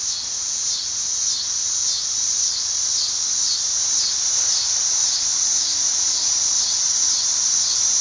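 Outdoor insect chorus: a steady high-pitched trill that pulses evenly about twice a second, slowly growing louder.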